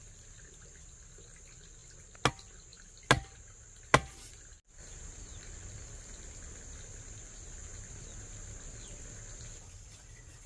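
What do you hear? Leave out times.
A long metal bar rammed down into the ground, each blow a sharp thud with a short metallic ring.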